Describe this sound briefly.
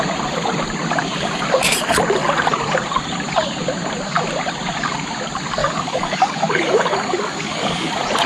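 River current running past a wading angler, a steady watery rush with small crackles.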